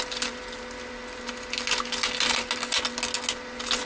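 Cardboard box and plastic packaging being handled: the inner tray slides out of its sleeve and a plastic pouch crinkles, giving irregular light clicks and crackles, busiest in the middle. A faint steady hum runs underneath.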